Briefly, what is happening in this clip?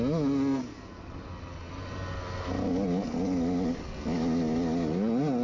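KTM 125 EXC's single-cylinder two-stroke engine, breathing through a DOMA Sixdays exhaust, revving hard as the bike is ridden fast, its pitch climbing and falling again and again. The throttle is shut off sharply several times between pulls, and the engine has just finished running in on a new piston.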